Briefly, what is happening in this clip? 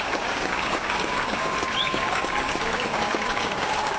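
Theatre audience applauding steadily at a curtain call, a dense continuous clapping with voices calling out above it now and then.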